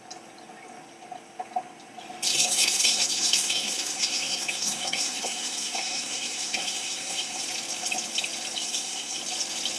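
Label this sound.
water tap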